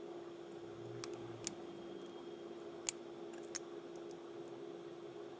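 Sharp, short clicks of a Hogue Deka folding knife's blade and crossbar lock being worked by hand, four of them, the loudest about two and a half seconds in, over a faint steady hum.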